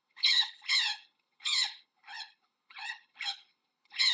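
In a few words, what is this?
chinchilla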